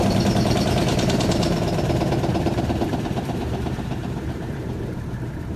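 Panda PAN56MGW2 portable washing machine spinning its tub to drain water during the rinse stage, the motor and drum noise fading steadily as the spin winds down.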